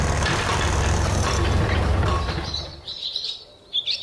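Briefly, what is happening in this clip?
Steady low hum with faint rustling, like the ambience of a large indoor shop heard through a phone microphone.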